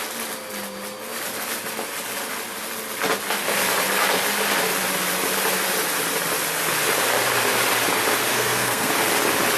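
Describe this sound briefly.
Upright vacuum cleaner running with a steady motor hum and air rush.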